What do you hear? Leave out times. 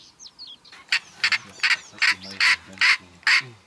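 Northern black korhaan calling.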